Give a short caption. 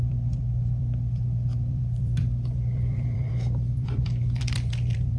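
Carburetor parts and small tools handled on a workbench, over a steady low hum.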